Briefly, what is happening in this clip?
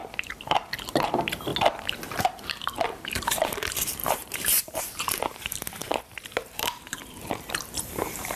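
Close-miked chewing and biting of raw spoon worm (gaebul): wet, crunchy smacks and squelches in an irregular run.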